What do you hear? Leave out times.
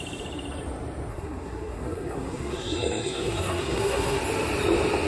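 Electric commuter train pulling into the adjacent platform track and braking, its wheels rumbling and its motor whine falling slowly in pitch as it slows.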